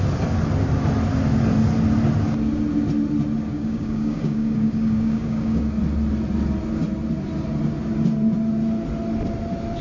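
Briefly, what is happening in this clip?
Passenger train running at speed, a steady low rumble of wheels on rails with a hum from the running gear, heard from the open doorway.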